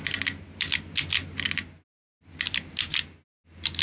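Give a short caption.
Georgi stenographic keyboard keys clacking as steno chords are pressed and released, in short clusters of clicks.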